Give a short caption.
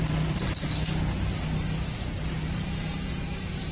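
A road vehicle passing by.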